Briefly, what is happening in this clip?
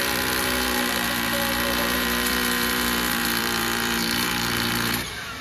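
Corded electric drill running steadily.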